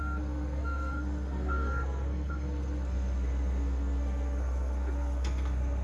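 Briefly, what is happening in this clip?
Komatsu hydraulic excavator's diesel engine running steadily under load with a steady hydraulic whine as it digs and loads rubble, with sharp knocks of concrete debris now and then.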